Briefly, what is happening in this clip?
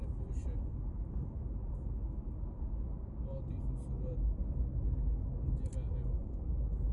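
Steady low rumble of a car travelling along a highway, with faint intermittent voices and short clicks over it.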